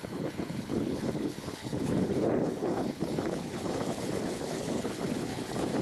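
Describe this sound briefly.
Wind buffeting an outdoor microphone.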